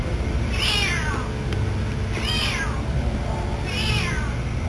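An animal calling: three high calls about a second and a half apart, each sliding down in pitch.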